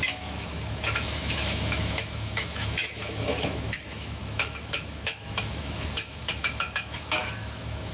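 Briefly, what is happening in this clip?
Mee goreng mamak being stir-fried in a large wok: a metal spatula repeatedly scrapes and clanks against the wok while the noodles sizzle, over a steady low rumble.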